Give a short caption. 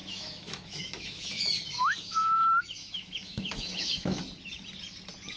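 Many caged lovebirds chirping and chattering without pause.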